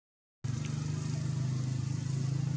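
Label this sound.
engine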